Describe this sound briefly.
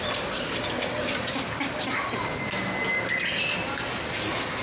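Garden ambience.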